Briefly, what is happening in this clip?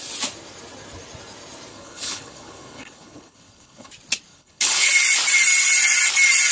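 A few separate sharp metal taps.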